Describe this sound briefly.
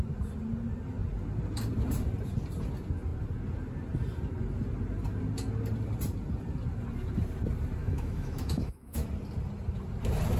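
Interior noise of a moving city bus: a steady low rumble of engine and road, with scattered rattles and clicks.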